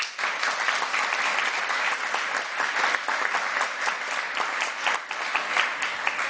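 An audience applauding: many hands clapping in a dense, even spread that begins just after the start and holds steady.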